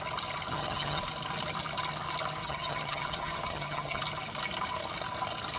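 Diesel fuel draining out of a Ford 1910 tractor's fuel system, trickling and splashing steadily into a plastic bag tied around the fuel filter; it is the tank being flushed of old, dirty fuel. A light knock just under a second in.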